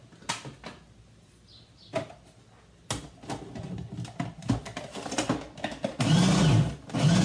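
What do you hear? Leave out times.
Electric food processor blending a thick dough of peanut butter, flour, cornmeal and suet.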